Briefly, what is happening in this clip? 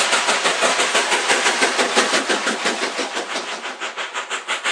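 Steam locomotives working trains, their exhaust making a rapid, even beat.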